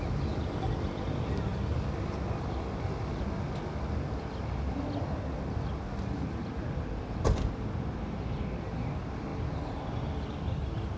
Ljudski vrt Stadium, Mladinska ulica, Maribor, Slovenia - aerobics class
the area around the stadium is very active with sports and physical ativities - from immediately outside the stadium an aerobics class could be heard taking place inside one of the buildings across the street.